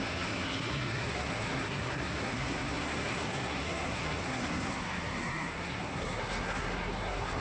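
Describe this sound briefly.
Diesel coach engines running with traffic noise, steady throughout.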